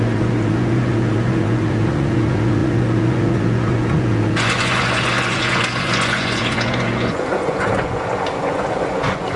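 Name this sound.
frying pan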